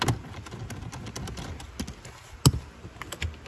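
A screwdriver with a T25 Torx bit backing a screw out of a plastic interior trim panel: a run of small irregular clicks and ticks, with one sharper click about two and a half seconds in.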